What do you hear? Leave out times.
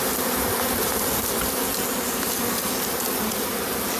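A wild colony of honey bees buzzing in a dense, steady hum while their nest in a hollow tree trunk is opened and the comb is taken out.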